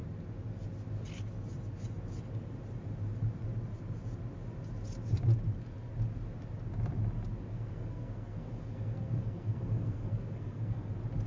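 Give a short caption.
A car driving at a steady speed, heard from inside the cabin: a continuous low road-and-engine rumble with a few faint short ticks.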